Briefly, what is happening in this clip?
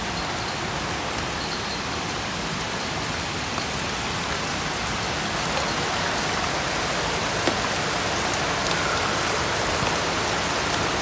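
Steady rain falling, an even hiss.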